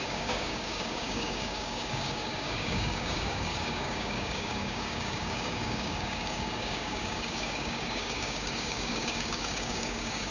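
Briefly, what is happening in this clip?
Machine shop drilling spindle running steadily as it drills into steel parts clamped in a fixture under flood coolant: a constant mechanical hum with a faint steady tone.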